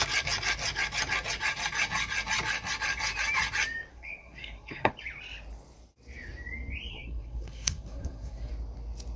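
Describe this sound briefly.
Fast, rhythmic rasping strokes of hand abrading work on a part.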